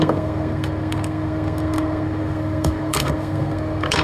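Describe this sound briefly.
Irregular sharp clicks and light clinks of small hard objects being handled, about twenty scattered through, over a steady low hum.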